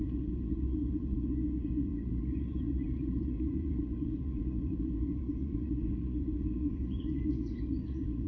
small gulf, mariborski otok, river drava - glass bowls, eight gray two white swans approaching